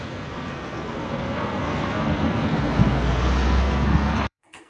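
Street traffic noise: a steady rush that grows louder with a deepening rumble, then cuts off suddenly about four seconds in.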